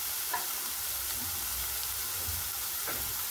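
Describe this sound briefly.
Grated vegetables sizzling in hot oil in a kadhai, stirred with a spatula that scrapes and taps against the pan.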